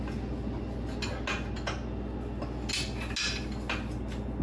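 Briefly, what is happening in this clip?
Wrench work on the stern drive's mounting nuts.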